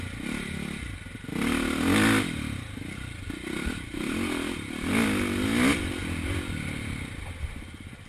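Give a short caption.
KTM dirt bike engine revving up and down repeatedly as it rides a trail, with clatter and scraping of the bike over rough ground.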